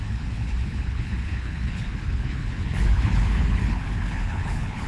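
Outdoor street background: a steady low rumble of traffic and wind on the microphone, swelling briefly about two and a half seconds in.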